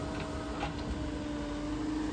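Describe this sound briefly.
JCB 214 backhoe loader's diesel engine running at a steady speed with an even hum, with a few short knocks and rattles from the machine.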